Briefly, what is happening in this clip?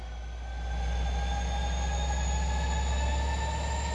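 Renfe Class 334 diesel-electric locomotive pulling a Talgo train away from a station: a heavy low engine rumble with a whine that climbs slowly and steadily in pitch as the train gathers speed.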